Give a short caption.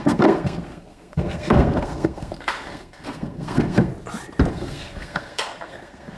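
Wooden cabinet knocking and bumping against a wall as it is lifted and set in place.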